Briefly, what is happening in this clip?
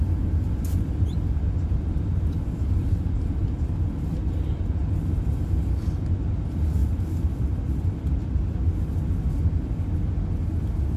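Steady low rumble inside the cabin of an Airbus A380 climbing out after takeoff: its four Rolls-Royce Trent 900 engines at climb power and the rush of air along the fuselage.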